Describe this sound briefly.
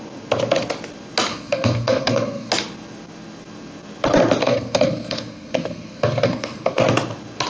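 Computer keyboard typing: short runs of keystrokes with pauses between them.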